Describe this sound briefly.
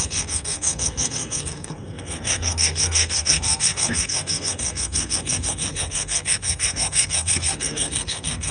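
Hard-gel nail extension being filed by hand with a nail file: a fast, even back-and-forth rasp with a few short pauses.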